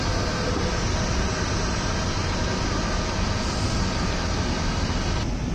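Steady whirring hum with a hiss from a small electric model boat's motors turning its paddle wheels in the water; the hiss drops away shortly before the end.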